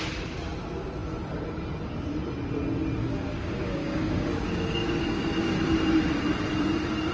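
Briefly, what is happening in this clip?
Metro trains, one of them an Alstom NS-16, running through a station: electric motors whining and wheels running on the rails.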